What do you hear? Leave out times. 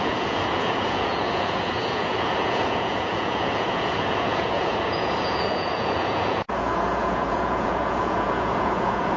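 Light rail train leaving an underground station.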